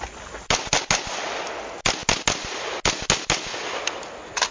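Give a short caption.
Rapid gunfire from an AR-style semi-automatic rifle.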